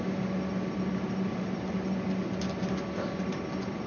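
Steady low machine hum of room equipment, with a few light clicks in the second half.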